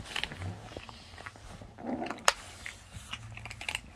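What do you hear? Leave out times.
Kittens eating crunchy treats.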